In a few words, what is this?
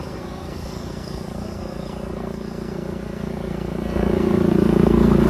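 RC jet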